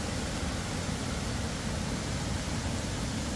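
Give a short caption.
Muddy floodwater rushing in a torrent down a hillside driveway and over a road, a loud, steady rushing noise of flash-flood runoff.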